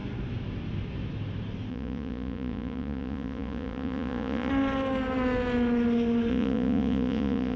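A race car's engine running out of sight around the circuit. About halfway through it grows louder, its pitch sliding down a little and then holding steady.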